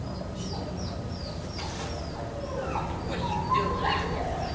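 A dog barking and yipping in short calls, loudest twice at about three and a half to four seconds in, over a steady low hum.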